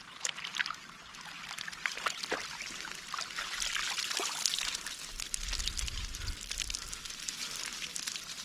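Water splashing, pouring and dripping off a wire-mesh yabby net full of yabbies as it is pulled through shallow dam water and lifted out, with many small clicks and drips. A brief low rumble comes about five seconds in.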